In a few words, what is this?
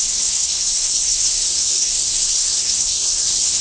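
hiss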